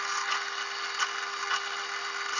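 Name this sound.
drill press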